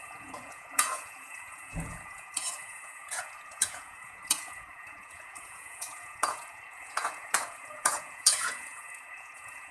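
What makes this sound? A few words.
stirring spoon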